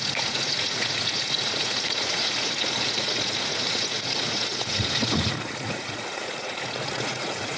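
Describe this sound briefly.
Breadcrumbed small fish frying in hot oil in a pan.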